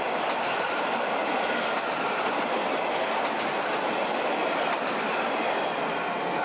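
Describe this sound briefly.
Eight-car train of KiHa 56 diesel railcars passing close by, engines running and wheels clattering over the rail joints.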